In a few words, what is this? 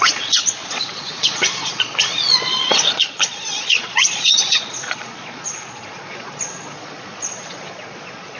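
monkey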